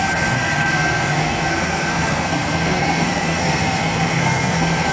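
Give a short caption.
An engine running steadily, a constant low hum under an even hiss.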